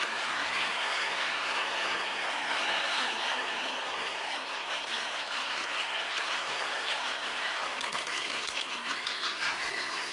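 G scale model train running on garden track: a steady rolling hiss, with a run of rapid clicks in the last few seconds as the wheels pass over rail joints.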